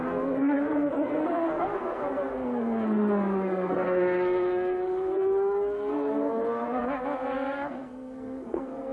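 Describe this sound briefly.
1988 Formula 1 cars at high revs going past.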